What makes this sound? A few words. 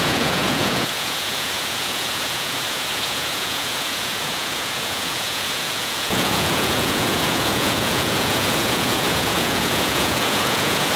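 waterfall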